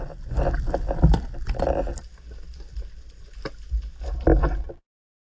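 Muffled underwater noise from a spearfisher's dive: irregular knocks and clicks over a low rumble of water. It cuts off abruptly about five seconds in.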